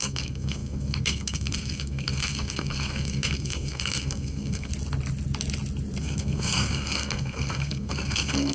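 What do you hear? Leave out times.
A hand squeezing and crushing blocks of gym chalk and cornstarch in a plastic bag liner: soft crumbling and plastic crinkling, with scattered sharp snaps as chunks break.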